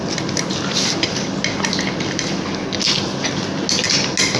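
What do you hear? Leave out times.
A metal spoon clinking and scraping on a ceramic dinner plate of rice during a meal: a string of irregular sharp clicks.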